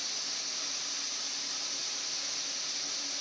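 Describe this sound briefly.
Large plate-sawing machine running, a loud, steady, high-pitched hiss over a mechanical drone that does not change.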